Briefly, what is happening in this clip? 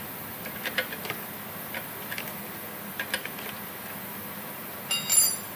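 Scattered light metallic clicks and taps of a hand tool working at the small oil-drain bolt on an air compressor's aluminium crankcase.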